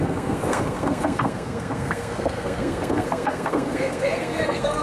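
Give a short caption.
Trawler's engine running steadily under men's voices calling out as the trawl net is handled on deck.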